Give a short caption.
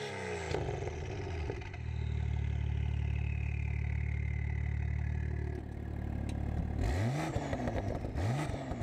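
BMW M2's turbocharged straight-six revved hard through a decatted Fi valved exhaust with the valves open.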